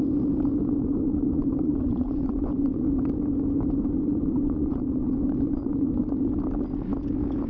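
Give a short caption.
Steady low rumble with a constant hum: wind and road noise on a bike-mounted camera's microphone while riding.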